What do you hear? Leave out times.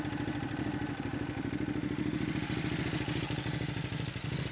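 2018 Ducati Hypermotard 939's Testastretta 11° L-twin engine, fitted with a DanMoto slip-on exhaust, idling.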